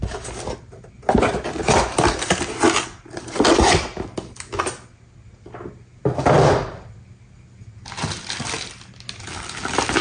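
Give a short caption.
Unboxing handling noise: a string of sharp rustling and scraping bursts and knocks as a pump shotgun is handled in and out of its cardboard box.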